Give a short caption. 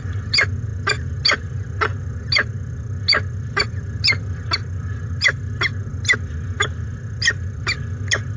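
Peregrine falcon calling at the nest while the adult feeds its chick.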